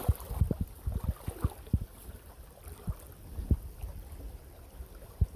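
Irregular low thumps and a steady low rumble on a handheld microphone, over the faint running water of a shallow, rocky creek.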